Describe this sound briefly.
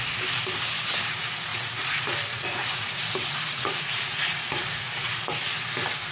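Raw ground pork sautéing with garlic, onion and tomato in hot oil in a metal wok, sizzling steadily while a spatula stirs and breaks it up, with frequent light taps and scrapes of the spatula against the pan.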